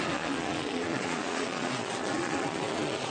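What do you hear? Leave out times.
A pack of dirt-track stock car engines running together, their pitch rising and falling in overlapping sweeps as the cars go through the turns and down the straights.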